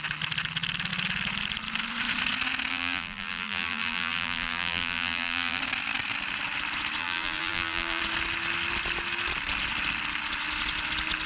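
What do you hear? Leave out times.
Race motorcycle engine.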